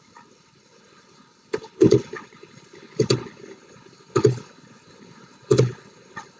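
A faint tap, then four loud, sharp key strikes on a computer keyboard about 1.2 seconds apart. It is the Enter key being pressed again and again to accept each default answer in a terminal installer.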